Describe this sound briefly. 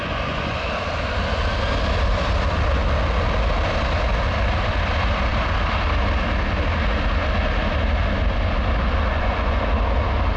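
Twin jet engines of a KLM Airbus A330-200 at takeoff power during its takeoff roll: a loud, steady roar with a deep rumble underneath.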